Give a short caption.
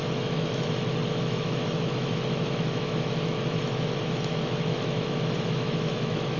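Steady background hum and hiss with a few faint steady tones running through it: room tone picked up by the microphone between spoken remarks.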